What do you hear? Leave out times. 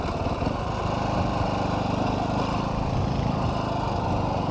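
Dirt bike engine running under way over rough ground, heard from on the bike.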